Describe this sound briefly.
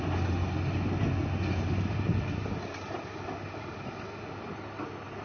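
Tracked hydraulic excavator's diesel engine running while its bucket breaks down a brick wall.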